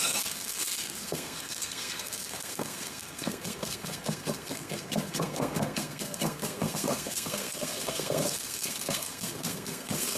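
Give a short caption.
Small wire whisk stirring a crumbly almond and oat flour mixture in a glass bowl, its wires ticking and scraping rapidly against the glass.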